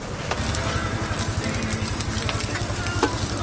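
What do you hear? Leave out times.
Burger patties sizzling on a flat-top steel griddle, a steady frying hiss broken by a few sharp metal clicks of the spatula on the plate.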